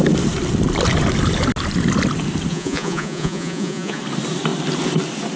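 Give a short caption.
A kayak moving on the water: water swishing and lapping against the plastic hull.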